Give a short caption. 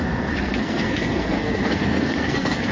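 Kangra Valley narrow-gauge toy train running, heard from on board: the steady running noise of the wheels and coaches on the track.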